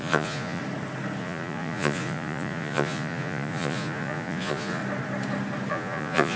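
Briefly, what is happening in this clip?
Kitchen knife chopping a tomato on a wooden cutting board: irregular knocks of the blade on the board, about seven in all, over a steady low hum.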